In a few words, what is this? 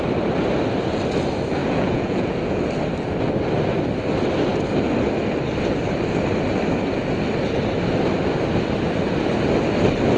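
wind noise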